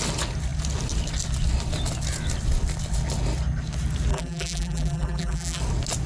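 A crow caws once, faintly, about two seconds in, over a steady low rumble and scattered small clicks and taps.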